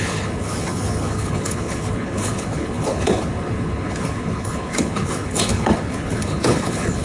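Hand work on the car's plastic inner wheel arch liner and its trim clips: a handful of sharp plastic clicks and knocks, the loudest about three seconds in and near the end, over a low steady background.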